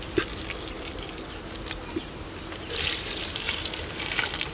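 Milk pouring from a carton in a thin stream onto flour in a large metal pot, a soft trickling hiss that starts about three seconds in. A couple of faint taps come before it.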